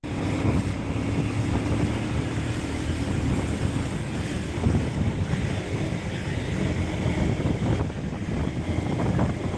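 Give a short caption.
Motorcycle engine running at riding speed under a steady rush of wind and road noise.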